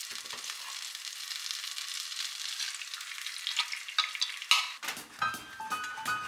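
Melted butter sizzling in a nonstick frying pan. About three and a half seconds in, beaten egg is poured in and chopsticks stir it fast, clicking and scraping against the pan over the sizzle.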